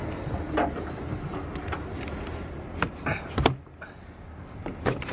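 Plastic interior pillar trim, held on by pressure clips, being pulled and worked loose by hand: a scatter of clicks and knocks, the loudest a little past halfway, over a low steady hum that drops away about three and a half seconds in.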